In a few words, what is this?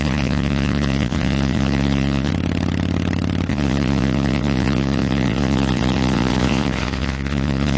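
motorcycle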